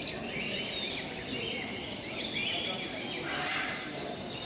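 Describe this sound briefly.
Many caged parrots and other show birds chirping, with short calls coming again and again over the steady background noise of a busy exhibition hall.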